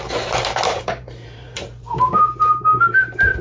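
Clear plastic blister packaging crinkling and clicking as it is handled. About halfway through, a man starts whistling a tune whose notes climb step by step, while the plastic goes on clicking.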